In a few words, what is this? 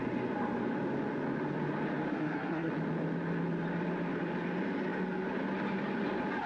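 drilling rig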